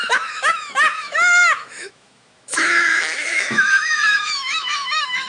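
High-pitched shrieking and squealing laughter from a person, in two bouts with a short pause about two seconds in.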